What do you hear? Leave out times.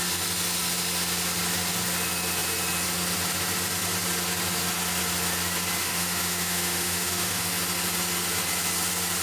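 Tormach CNC mill spindle running and a small end mill contouring an aluminium gear profile: a steady hum with a few held tones under an even hiss from the coolant nozzle. The cut runs smoothly without chatter, which the machinist calls very solid.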